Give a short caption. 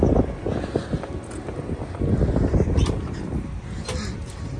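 Footsteps climbing concrete steps, with wind buffeting the microphone.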